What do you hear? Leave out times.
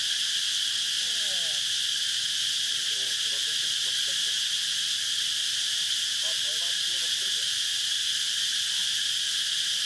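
A steady, high-pitched chorus of insects buzzing without a break, with a few faint, brief sliding calls underneath it.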